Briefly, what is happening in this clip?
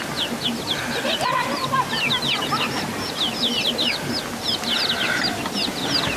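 Chickens clucking, over a steady chatter of quick, high, falling chirps.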